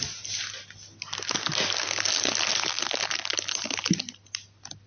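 Crinkling and rustling as a cardboard sign and the plastic-wrapped products around it are handled, in two stretches with a short break about a second in, trailing off into a few scattered clicks after about four seconds.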